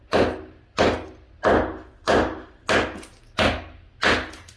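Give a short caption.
Small sledgehammer (club hammer) striking a painted wall again and again, chipping its surface.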